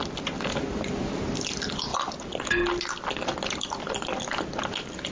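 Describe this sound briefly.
Close-miked chewing and biting on spicy sauced pig's tail: wet mouth sounds and small clicks as the meat is gnawed off the tail bones.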